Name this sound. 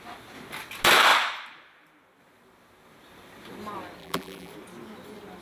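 pistol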